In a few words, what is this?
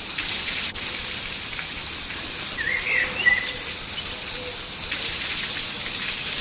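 stream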